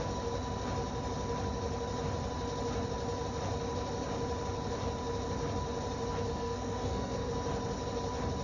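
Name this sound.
washing machine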